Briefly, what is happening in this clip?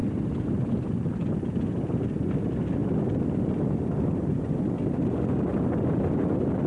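De Havilland Tiger Moth biplane's four-cylinder inverted inline engine and propeller running steadily as the aircraft rolls along the runway, heard from the open cockpit with wind rushing over the microphone.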